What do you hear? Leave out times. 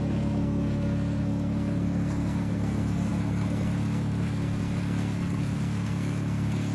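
Small outboard motor running at a steady speed, pushing an inflatable boat over the water. It holds one even, droning pitch throughout.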